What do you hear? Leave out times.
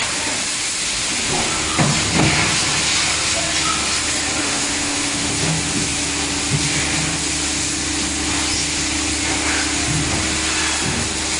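Steady hiss and hum of factory machinery around a silicone compression-moulding press, with a few light knocks.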